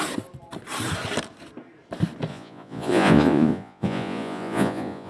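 Cardboard and shrink-wrapped card boxes scraping and rustling as they are slid out of a cardboard shipping case and set down, in several irregular bursts. The loudest is about three seconds in.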